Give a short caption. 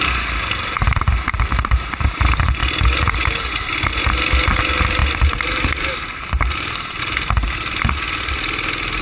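Go-kart engine heard on board while lapping.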